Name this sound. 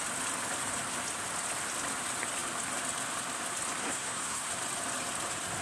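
rain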